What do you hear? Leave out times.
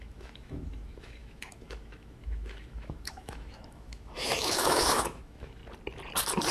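Close-up chewing of thick cold udon noodles, with many small wet mouth clicks.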